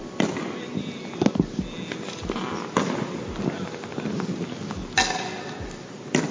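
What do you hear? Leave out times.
Pickleball paddle striking a plastic wiffle ball and the ball bouncing on a hardwood gym floor: about six sharp taps, irregularly spaced, echoing in the large gym.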